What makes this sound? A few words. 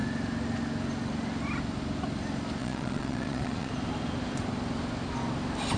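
voices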